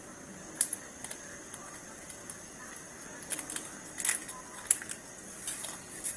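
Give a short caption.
A lidded pot of milkfish sinigang heating on a gas stove: scattered, irregular faint clicks and ticks over a steady hiss.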